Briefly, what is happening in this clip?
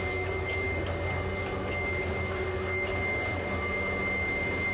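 Label printing machine running steadily, its rollers turning: a continuous mechanical hum with a steady high-pitched whine over it.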